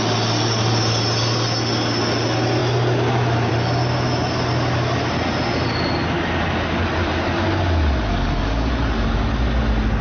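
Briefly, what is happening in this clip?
Hino and Nissan UD three-axle diesel trucks labouring up a steep grade under heavy load, engines running hard in low gear as they pass close by. The engine note climbs slowly.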